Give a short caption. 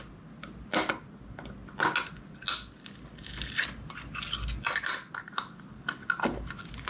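Clear slime being worked and mixed by hand, giving off irregular sharp pops and crackles.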